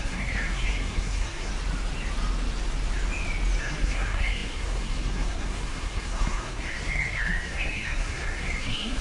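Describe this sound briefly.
Light rain falling steadily.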